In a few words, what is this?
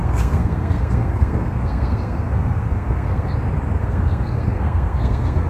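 outdoor ambience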